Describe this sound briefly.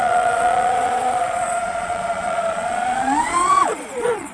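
FPV drone's electric motors and propellers whining steadily in flight.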